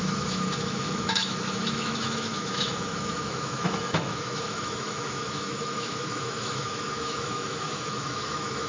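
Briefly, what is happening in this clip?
Metal spatula scraping and clinking around a steel wok over a gas burner, with liquid sizzling in the hot pan.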